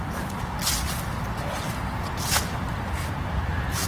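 Footsteps on a path covered with dry fallen leaves, with a few sharp crackles of leaves underfoot over a steady low rumble.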